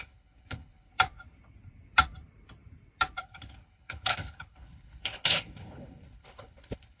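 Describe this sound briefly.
Irregular sharp clicks and clinks of cooking at a frying pan, coming in loose clusters, over a low steady hum.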